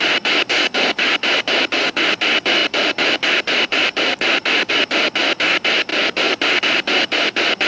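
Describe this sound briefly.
Ghost box (spirit box) sweeping through radio stations.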